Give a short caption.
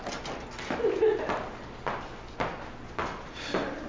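A handful of separate knocks on a hard surface, irregularly spaced.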